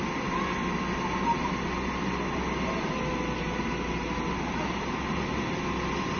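Diesel engine of a truck-mounted Unic crane running steadily to power the crane as it holds and lifts a sunken box truck, with a faint steady tone over the engine noise.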